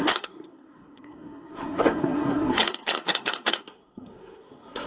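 Airsoft rifle fire: a single sharp crack, then a rapid string of about six or seven shots in about a second.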